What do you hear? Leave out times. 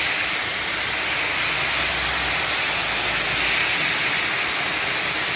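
Heavy rain pouring down on a yard, a concrete walk and the street: a steady hiss of rain on wet ground and pavement.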